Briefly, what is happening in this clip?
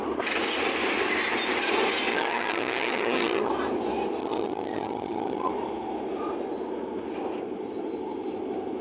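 Komatsu D155A crawler bulldozer pushing a blade-load of soil: its diesel engine runs steadily under heavy load while the steel tracks clank and squeal.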